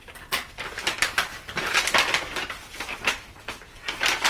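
Gift wrapping paper being torn and crinkled off a small box: an irregular run of rustling rips, loudest near the end.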